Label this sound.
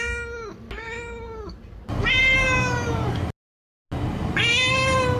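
cat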